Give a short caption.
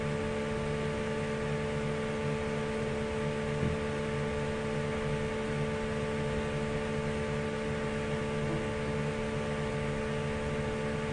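Steady electrical hum of several fixed tones over faint background hiss, with no other activity.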